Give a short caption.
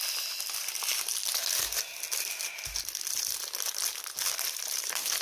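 Plastic packaging crinkling and rustling as a white plastic mailer bag and clear plastic sleeves are handled and items are worked back into them, in a rapid, irregular run of crackles, with a few dull bumps along the way.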